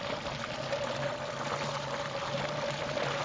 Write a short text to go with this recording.
vír u stavidla odkaliště v bývalých Počeradech, dnes ČEZ elektrárna.nahráno na Zoom H2N u odvětrávací roury.